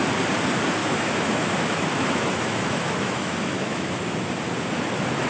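Small waterfall and rocky stream rushing, a steady, unbroken roar of water.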